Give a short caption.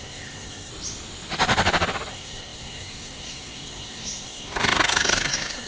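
Nature-sound ambience.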